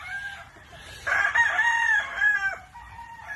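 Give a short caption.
Game roosters crowing one after another, crow after crow with short gaps between. Some crows overlap, from more than one bird.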